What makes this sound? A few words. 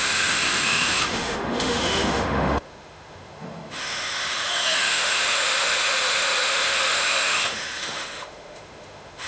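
cordless drill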